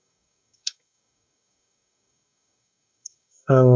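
Dead silence broken by one short, sharp click about a second in and a fainter tick near three seconds, then a man's voice starts just before the end.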